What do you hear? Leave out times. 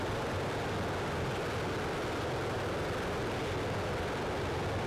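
CH-53 heavy-lift helicopter running on the ground with its rotors turning: loud, steady turbine and rotor noise.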